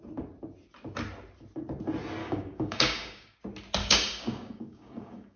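Snap-lock lid being pressed down onto a glass food container and its latches clipped shut: a series of sharp clicks and thunks with handling noise between, the loudest about two and a half and three and a half seconds in.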